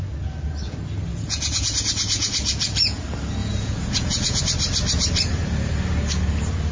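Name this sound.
songbird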